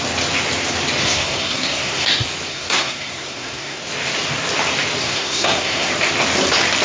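Hot oil sizzling and crackling as galunggong (round scad) fry in a pan, with sharper pops about two and three seconds in.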